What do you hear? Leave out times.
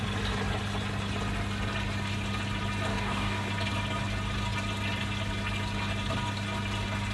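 AEG 8000 Series Lavamat washing machine (L8FEC966R) with its pump humming steadily and water running while the drum stands still.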